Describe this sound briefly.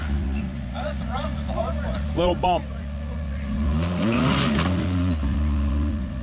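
Can-Am Maverick X3 side-by-side's three-cylinder engine revving up and dropping back in about six separate bursts as it tries to crawl up a rocky ledge, hung up on a rock it cannot get over.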